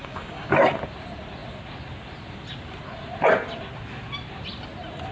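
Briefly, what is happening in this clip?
A dog barking in short single barks spaced irregularly.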